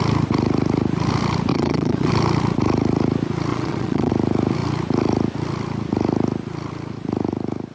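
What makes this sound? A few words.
cat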